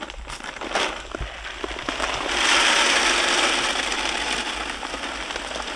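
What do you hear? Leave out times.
Feed pellets poured from a plastic feed bag into a tree-mounted protein feeder.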